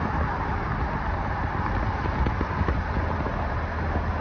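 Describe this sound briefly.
Steady road rumble of a moving car heard from inside it, with a train's rumble mixed in.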